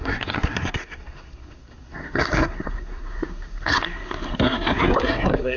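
Rough, irregular rushes and splashy crackle on a rod-mounted action camera as it is lowered from the air into choppy water, with indistinct voices mixed in.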